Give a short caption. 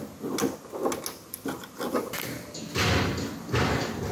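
Hands handling plastic connectors and wiring behind a car headlight housing: scattered clicks, rubs and rustles.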